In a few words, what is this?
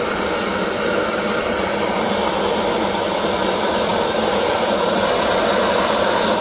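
gas torch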